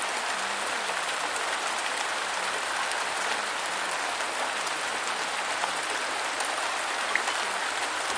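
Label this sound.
rain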